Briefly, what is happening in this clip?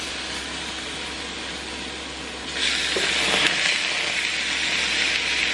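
A steady mechanical hum with faint frying of egg-soaked bread in the pan.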